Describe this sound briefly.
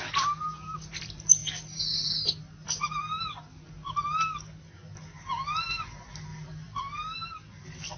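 Infant macaque crying.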